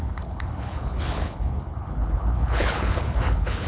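Small paraffin-wax firestarter flame burning faintly under dry kindling, with a few soft, scattered crackles over a low steady rumble.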